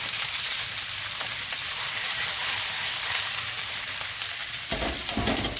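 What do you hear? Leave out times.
Potatoes and sausage slices sizzling in hot oil in a frying pan, a steady hiss.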